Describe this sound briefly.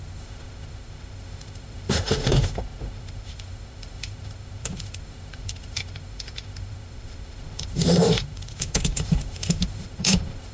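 Steel bar clamps being set and tightened on glued wooden blocks: scattered metal clicks and rattles.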